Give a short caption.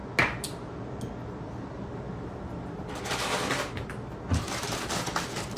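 Small objects being handled close to the microphone: a few light clicks.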